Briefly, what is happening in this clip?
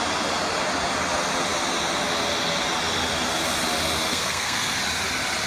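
Twin-turboprop Dornier 228 landing and taxiing past close by.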